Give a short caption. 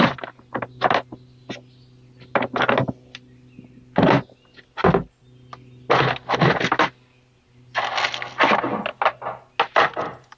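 Clicks and knocks from a Dremel hard plastic carrying case being opened and unpacked, with plastic bags rustling as the accessories and tool are lifted out. A steady low hum runs underneath.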